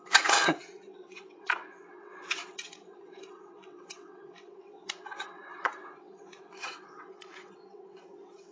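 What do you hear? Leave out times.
Metal tweezers and a cold soldering iron tip clicking and tapping against a small circuit board at its micro-USB charging port: light, irregular clicks and clinks.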